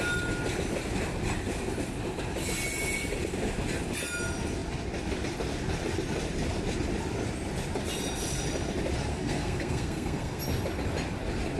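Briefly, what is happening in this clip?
Loaded freight wagons, boxcars and hoppers, rolling steadily past with a continuous heavy rumble of steel wheels on the rails. Several brief, high wheel squeals come through now and then.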